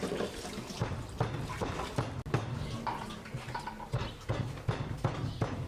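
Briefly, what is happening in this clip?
Tap water running into a stainless-steel sink while tomatoes and onions are washed, with frequent knocks and clatter against the steel.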